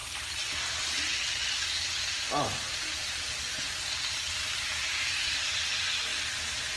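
Pork chops frying in a skillet, a steady sizzle throughout. A short falling vocal sound comes about two and a half seconds in, and a held vocal tone near the end.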